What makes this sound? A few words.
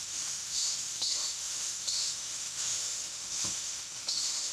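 stir-frying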